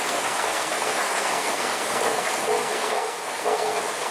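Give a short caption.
Heavy rain pouring down in a thunderstorm downpour: a dense, steady hiss of falling and splashing water that swells and eases slightly a few times.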